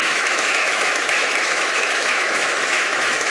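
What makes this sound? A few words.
audience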